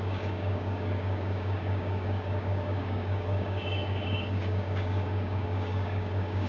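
Steady low motor hum with an even hiss underneath.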